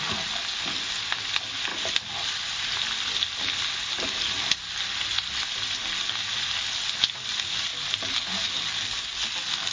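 Sliced zucchini and onion sizzling steadily in hot sunflower oil in a nonstick frying pan on high heat, with scattered sharp ticks of spattering oil and a wooden spatula stirring through the vegetables.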